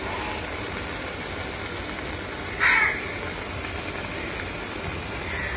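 Urad dal vadas sizzling steadily as they deep-fry in hot oil. About three seconds in, a single short crow caw sounds out, louder than the frying.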